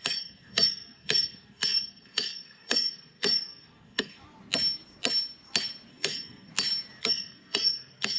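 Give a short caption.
Hammer driving steel stakes beside wooden footer form boards.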